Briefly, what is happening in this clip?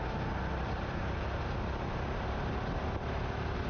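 Sodi hire go-kart's engine running hard on a lap, its pitch rising and falling with speed through the corners, over a steady rush of wind and road noise.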